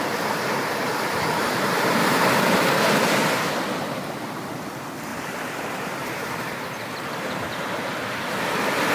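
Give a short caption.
Small surf breaking and washing up a sandy beach.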